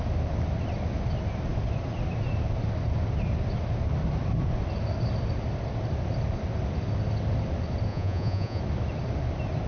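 Riverbank background: a steady low rumble, with a thin high buzz that comes and goes in short stretches and a few faint high chirps.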